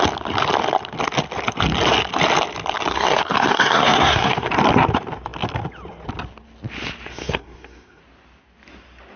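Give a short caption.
Thin clear plastic bag crinkling and rustling as hands work it off a rotary electric shaver, with many small crackles.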